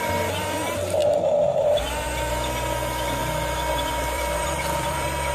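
Small electric motors and gearing of a radio-controlled model construction vehicle whining steadily. A lower hum joins in about two seconds in.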